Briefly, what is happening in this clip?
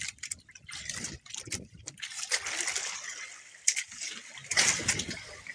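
Sea water splashing and sloshing at the side of a small outrigger boat as a wet nylon fishing line is hauled in hand over hand, with dripping and scattered sharp knocks.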